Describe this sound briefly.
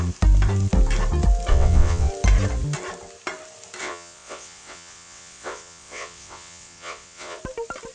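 Minced garlic and chilli sizzling in hot oil in a nonstick frying pan while a steel spatula stirs and scrapes them around in quick, repeated strokes.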